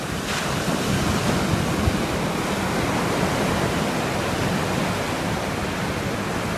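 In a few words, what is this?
ocean waves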